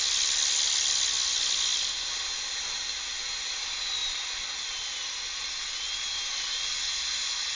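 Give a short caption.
High-speed dental handpiece cutting a crown preparation, a hiss of air and water spray over a steady suction hiss.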